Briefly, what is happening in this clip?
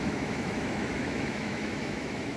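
Ocean surf breaking around the pier pilings.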